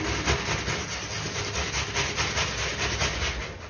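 Ripe tomato grated on a stainless steel box grater: a steady rhythm of wet rasping strokes, about three a second, fading out near the end.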